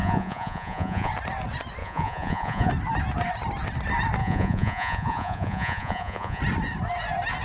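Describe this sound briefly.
A huge flock of snow geese calling overhead: a dense, continuous chorus of many overlapping honks with no break, while wind gusts buffet the microphone.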